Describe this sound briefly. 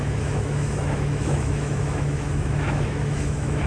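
Motorboat running at speed on open sea: a steady engine drone under the rush of water along the hull, with wind buffeting the microphone.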